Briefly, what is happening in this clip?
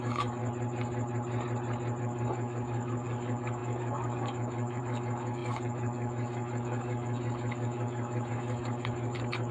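A person eating apple and fries: scattered sharp clicks and crunches of biting and chewing over a steady low hum.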